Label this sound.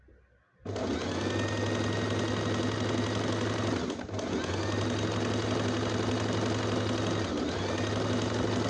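sewing machine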